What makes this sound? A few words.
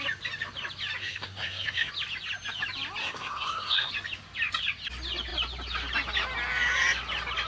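chicken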